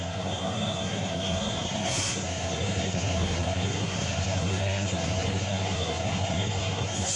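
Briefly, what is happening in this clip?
Several CC205 diesel locomotives heading a Babaranjang coal train, passing close by with their engines running in a steady low rumble.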